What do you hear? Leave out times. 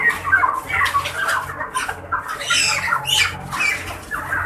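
A crowd of crated white chickens calling in short squawks and cheeps throughout, with some wing flapping.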